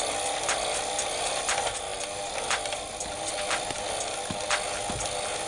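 ABC-Mix electric hand mixer running steadily with its dough hook kneading a ball of dough, a motor whine with sharp clicks about twice a second.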